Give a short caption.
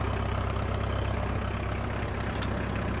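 International B-275 tractor's four-cylinder diesel engine idling steadily after a glow-plug start, kept running so the replacement alternator begins charging the battery.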